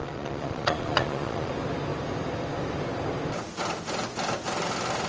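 Car-shop background hum with a few sharp metallic clicks and knocks from tools working on steel suspension parts: two clicks a little over half a second in, then a quick cluster of them about three and a half to four and a half seconds in.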